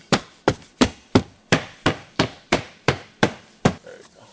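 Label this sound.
cordless drill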